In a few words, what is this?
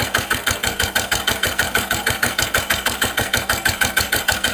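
diesel engine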